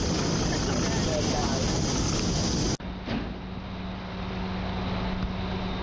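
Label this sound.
street ambience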